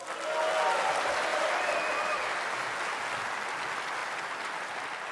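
Audience applauding, breaking out suddenly and slowly dying away, with a few shouts and cheers in the first couple of seconds.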